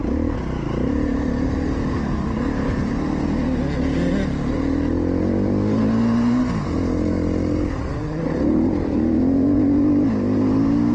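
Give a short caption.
KTM 350 XC-F dirt bike's four-stroke single-cylinder engine working under load up a loose gravel climb, its note rising and falling with throttle and gear changes.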